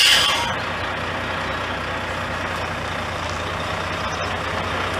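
Semi-trailer truck: a short loud hiss of air at the very start, fading within a second, like an air brake release, then a steady low rumble with a hiss over it.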